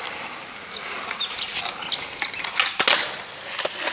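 Skateboard pop shove-it on asphalt: two sharp wooden clacks close together about three seconds in, the tail popping off the street and the board landing back under the feet.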